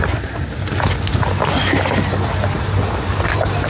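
Scattered knocks, clicks and shuffling as people climb out of a van through its open sliding door, with a sharper knock about three and a half seconds in, over a steady low hum.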